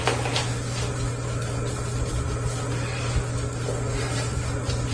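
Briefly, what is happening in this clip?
OKU Bilbao shaving brush working soap lather: faint soft scrubbing with a few light clicks, over a steady low hum.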